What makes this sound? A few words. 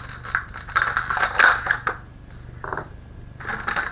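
plastic bag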